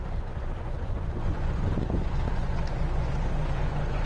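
MAN truck's diesel engine pulling away under load; its low, steady note firms up and grows a little louder about one and a half seconds in.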